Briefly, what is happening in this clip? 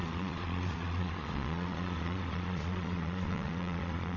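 Kubota DC-70 combine harvester running steadily under load while cutting and threshing rice: a constant engine hum under a broad mechanical noise from its working machinery.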